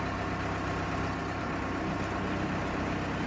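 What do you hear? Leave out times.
The HFDX-2 full-hydraulic core drilling rig's power unit running steadily, its engine driving the hydraulic system.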